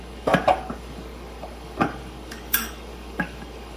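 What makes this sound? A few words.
clutch assembly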